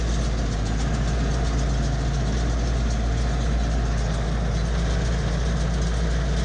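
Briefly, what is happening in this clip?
Tractor engine running steadily, heard from inside the cab while it pulls and drives a SIPMA PS 1312 round baler baling hay.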